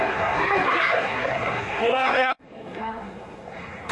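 Several voices talking over one another, indistinct chatter of a group in a room, which cuts off abruptly about two and a half seconds in and gives way to quieter, fainter background voices.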